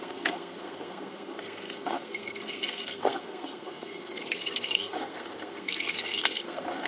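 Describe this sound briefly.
Water running from a kitchen tap into a stainless steel sink while plastic baby-bottle and breast-pump parts are scrubbed with a bottle brush and rinsed. Frequent small knocks and clatters of the plastic parts against each other and the sink.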